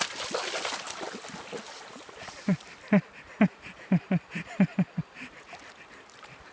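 Water splashing as a hooked salmon thrashes in the shallows while a wader grabs for its tail. This is followed by a run of about ten short, low vocal sounds over a couple of seconds, with the river running underneath.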